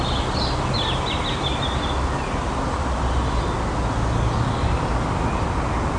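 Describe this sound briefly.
Outdoor ambience.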